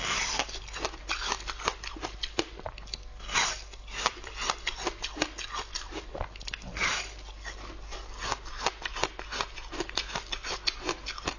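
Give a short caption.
A slab of frozen flavoured ice being bitten and chewed close to the microphone: dense crunching and crackling throughout, with louder bites at irregular moments.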